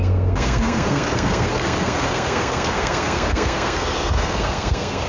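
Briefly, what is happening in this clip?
A steady low hum.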